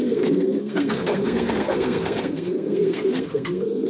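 Several domestic pigeons cooing at once, their low, wavering coos overlapping without a break.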